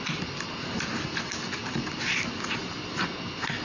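Firm clear slime in a plastic cup being pressed and poked with a finger, giving irregular sharp clicks and pops, about two or three a second, with a brief softer squelch about halfway through.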